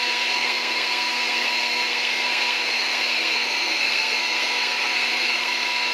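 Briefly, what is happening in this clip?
A steady whirring hum with several fixed tones over a hiss, like a small electric motor or fan running.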